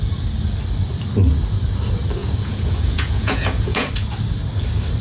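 A metal spoon tapping and clicking against a ceramic plate a few times while eating, with a dull knock about a second in and the sharpest click about three and a half seconds in. A faint steady high tone runs underneath.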